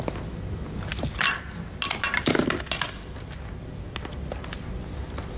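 Small objects from a woman's handbag knocking and clinking as they are taken out and set down. There is a quick run of sharp clinks and knocks from about a second and a half to two and a half seconds in, then a few faint ticks.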